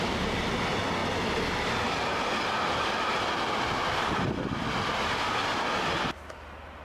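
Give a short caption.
Double-deck passenger train passing at speed: a steady rolling rumble with a held humming tone and overtones on top.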